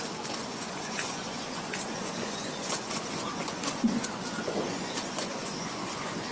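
Two rabbits munching cabbage leaves and greens: faint, irregular crisp crunching clicks, with one brief louder low sound about three and a half seconds in.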